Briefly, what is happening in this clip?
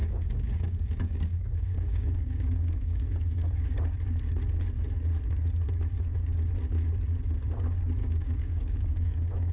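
Steady, loud rumble of tyres rolling over a gravel trail, mixed with wind buffeting an action camera's microphone, with a faint crackle of loose stones throughout.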